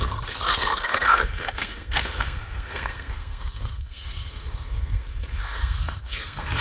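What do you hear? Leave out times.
Irregular scraping and rustling, such as tools working rough material, over a steady low rumble.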